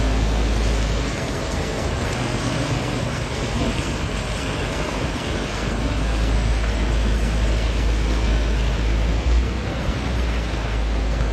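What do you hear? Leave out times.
City buses running on a wet street in the rain, with a steady hiss of rain and tyres.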